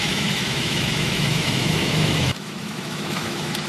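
Steady cooking noise: chicken frying in a pan on a gas burner, with the fan of a Philips air fryer running. About two and a half seconds in, it drops suddenly to a quieter steady hum.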